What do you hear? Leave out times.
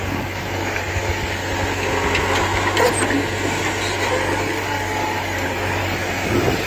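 JCB backhoe loader's engine running steadily as it digs sand and loads it into a tractor trolley.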